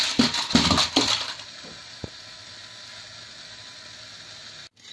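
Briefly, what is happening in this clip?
Battery-powered toy train engines running on plastic track: small electric motors whirring, with their plastic gears and wheels rattling and clicking.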